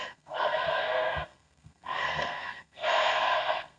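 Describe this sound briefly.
A woman under hypnosis breathing deeply.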